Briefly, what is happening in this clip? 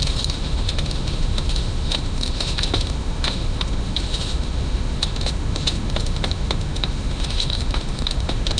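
Wood pigeons pecking seed from a feeding tray.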